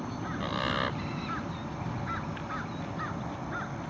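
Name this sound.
bird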